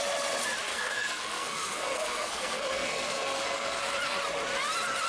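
Electric mono-hull RC racing boats running at speed, several high motor and propeller whines that rise and fall in pitch as they pass, over a steady hiss of water spray.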